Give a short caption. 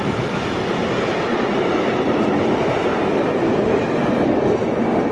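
Freight train wagons passing close by.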